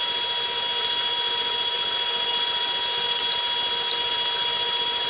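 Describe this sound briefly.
Cabela's Commercial-Grade 1 HP Carnivore electric meat grinder running steadily with a constant whine, grinding a venison-and-pork blend through the coarse plate.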